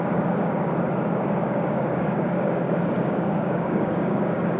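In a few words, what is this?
diesel train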